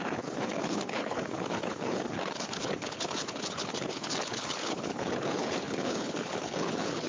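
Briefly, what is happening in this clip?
Strong wind buffeting the microphone over breaking surf, a loud, gusty rush without let-up.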